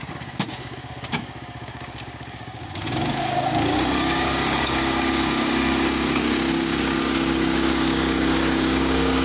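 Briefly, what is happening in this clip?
Engine of a homemade articulated mini tractor running steadily while it pushes snow with its angled blade.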